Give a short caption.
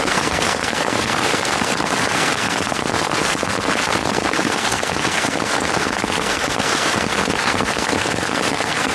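Steady rain falling.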